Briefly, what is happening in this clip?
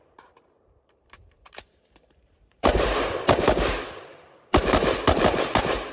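AR-15-style carbine firing rapid strings of several shots each, every string trailing off in echo.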